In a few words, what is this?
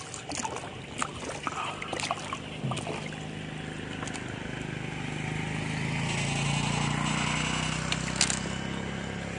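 engine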